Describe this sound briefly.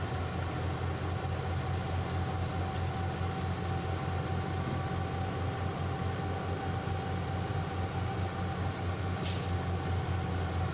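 Fiat 640 diesel tractor running under load as it drives a wheat thresher, with the thresher's drum and cutters running. A steady heavy drone with fast low pulsing and a constant whine over it.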